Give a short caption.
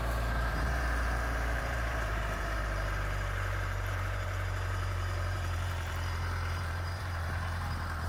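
Engine of a Dion F4 tracked forwarder running steadily.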